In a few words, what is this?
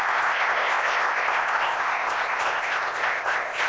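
applause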